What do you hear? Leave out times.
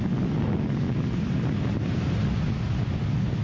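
Heavy wind rushing over the microphone of a BMW F 900 R motorcycle at top speed, around 230 km/h, over the steady drone of its parallel-twin engine.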